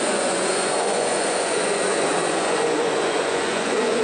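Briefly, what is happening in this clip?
Steady whirring of a large radio-controlled Liebherr 954 excavator model's hydraulic pump as it digs, over the continuous din of a crowded exhibition hall.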